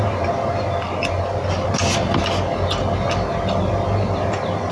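Close-up chewing of a deep-fried snack: irregular mouth clicks and crunches, the sharpest about two seconds in, over a steady low hum.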